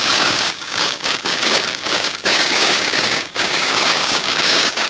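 Thin plastic bag crinkling and rustling irregularly as it is handled with gloved hands.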